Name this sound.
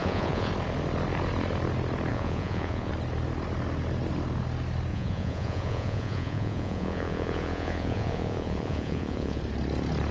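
jet aircraft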